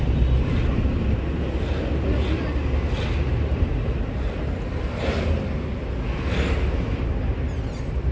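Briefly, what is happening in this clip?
Engine and road noise heard from inside a moving car: a steady low rumble with scattered knocks and bumps.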